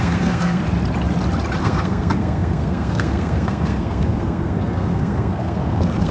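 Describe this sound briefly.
Steady low engine rumble of a boat, with wind buffeting the microphone and water washing.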